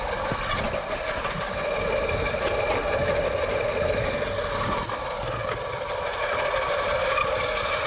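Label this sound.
drilling rig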